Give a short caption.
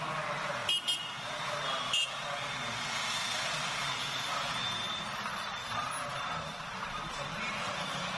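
Steady road traffic at a busy roundabout: motorbikes, scooters and cars running past.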